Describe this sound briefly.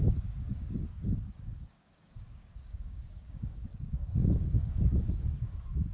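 Crickets chirping in a steady, evenly pulsing high trill.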